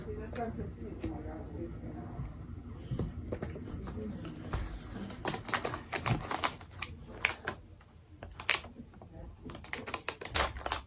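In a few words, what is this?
packaging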